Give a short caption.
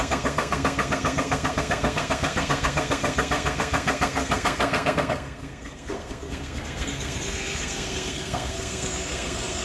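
Steam traction engine working hard under load driving a sawmill.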